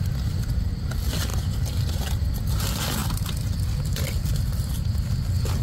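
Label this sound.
leaves rustling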